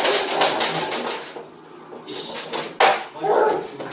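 Small push-along toy clattering as it is pushed over a hard floor, in two bursts that each open with a sharp knock: one right at the start, one about three seconds in.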